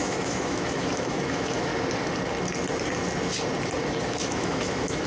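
An African grey parrot's beak nibbling a soft banana: faint, irregular wet clicks and squishes over a steady background hiss.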